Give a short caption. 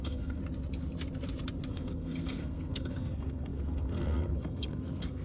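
Steady low hum of a car idling, heard inside the cabin, with scattered light clicks and rustles from handling and eating food.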